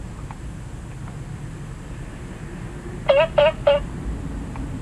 青蛙ㄚ婆ㄟ家, 桃米里, Taiwan - Small ecological pool
Frogs chirping, Small ecological pool
Zoom H2n MS+XY